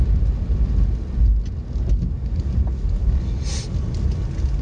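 Car cabin noise while driving slowly: a steady low rumble of engine and tyres, with a short hiss about three-quarters of the way through.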